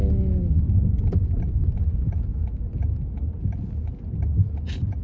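Car interior noise while driving: a steady low rumble of engine and road. In the first second a drawn-out, falling vocal sound trails off. A brief hiss comes near the end.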